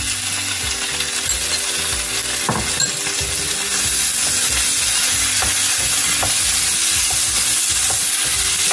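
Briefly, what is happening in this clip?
Vegetables and ketchup sizzling in a hot wok while a wooden spatula stirs and scrapes them.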